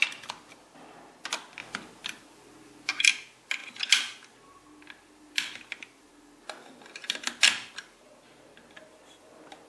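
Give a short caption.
Large plastic toy building bricks and wheel parts being handled and pressed together: irregular sharp plastic clicks and snaps at uneven intervals, some in quick runs of two or three.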